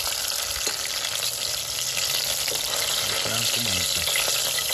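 Hot oil sizzling steadily as food fries in a small stainless steel pot, with crackly pops and a fork being worked through the pan.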